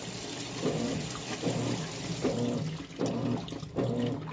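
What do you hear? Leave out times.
Consul 16 kg top-load washing machine.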